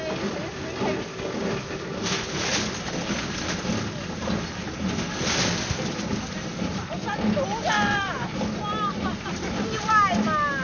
threshing machine
Stereo recording in a farm on iPhone SE with Zoom iQ5 and HandyRec. App.
Hong-Kong, threshing-machine, Rice, field-recording